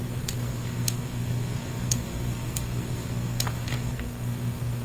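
About six faint, sharp computer mouse clicks at irregular intervals, over a steady low electrical hum.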